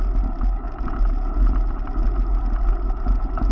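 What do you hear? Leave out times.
Steady rumble of wind and road noise on the microphone of a camera moving along a bike lane.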